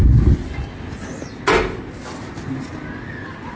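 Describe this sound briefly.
A hammer knocking on a wooden window frame while a glass pane is fixed in place.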